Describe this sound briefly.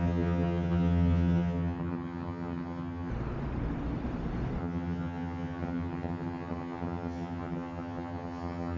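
Continuous road traffic: cars on the bridge roadway over the steady drone of freeway traffic below.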